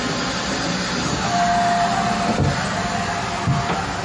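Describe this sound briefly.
Mazak VCC-5X 20K five-axis CNC machining center running, its drives giving a steady machine whine made of several held tones.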